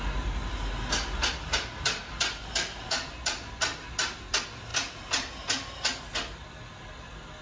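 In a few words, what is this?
hammer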